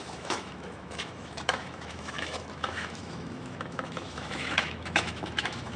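Sharp clacks of street hockey sticks striking a ball and the asphalt: a few spaced apart, then several in quick succession about four and a half seconds in.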